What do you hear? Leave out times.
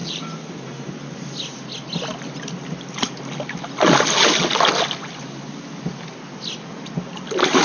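A hooked fish splashing and thrashing at the water's surface as it is played in on a float rod.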